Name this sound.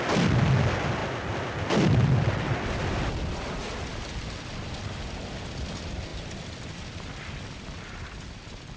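explosion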